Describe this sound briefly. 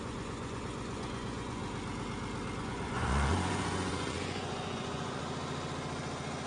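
Old John Deere tractor's engine running steadily while pulling a rock picker.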